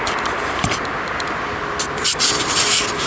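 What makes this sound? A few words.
handling noise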